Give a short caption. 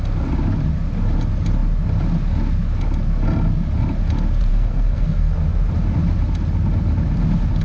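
Sport-fishing boat's engine running steadily with a low rumble, mixed with wind buffeting the microphone and water washing at the stern.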